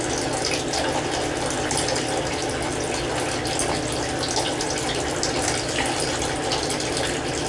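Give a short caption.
Water running and dripping steadily in a bathtub, with small splashes and a faint steady hum underneath.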